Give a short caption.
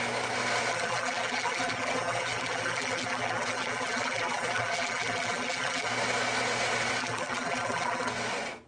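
Gaggia Brera espresso machine's built-in ceramic burr grinder grinding coffee beans.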